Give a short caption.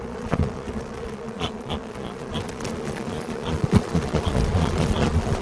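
Honeybees from an open hive buzzing in a steady, even hum, with a few light clicks and knocks scattered through it.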